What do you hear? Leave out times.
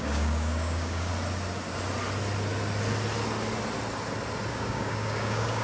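Turbocharged diesel engine of an IMT 5136 tractor pulling hard under acceleration.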